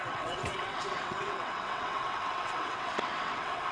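Football broadcast sound from a television: faint voices over a steady background din, with one sharp click about three seconds in.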